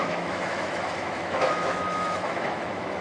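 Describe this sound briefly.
A heavy-equipment backup alarm beeps in irregular runs over the running diesel engines of demolition machinery.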